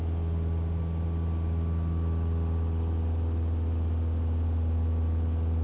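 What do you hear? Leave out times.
Cessna 172S Skyhawk's four-cylinder Lycoming engine and propeller running steadily at constant power in flight, heard from inside the cabin.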